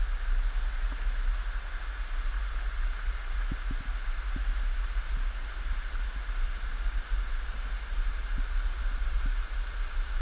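Waterfall water rushing and splashing over rock cascades, heard close up: a steady hiss with a deep low rumble underneath.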